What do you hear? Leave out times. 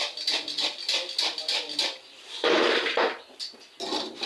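A wire fryer basket and metal tongs clattering as fried chips are shaken out into a plastic bowl.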